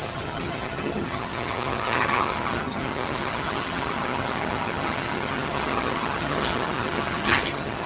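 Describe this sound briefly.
Steady rumble of vehicles running, broken by a few short sharp clicks or knocks.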